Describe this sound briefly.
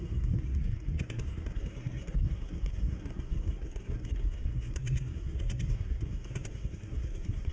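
The 5.5 hp JAP 5 engine of a Trusty tractor running steadily, with a continuous rapid firing beat.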